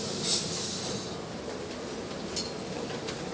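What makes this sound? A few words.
commuter train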